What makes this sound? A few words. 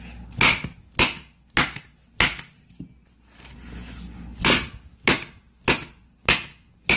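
hammer blows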